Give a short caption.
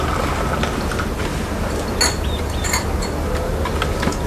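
Glass tea glasses clinking against each other on a metal tray as a hand sets them.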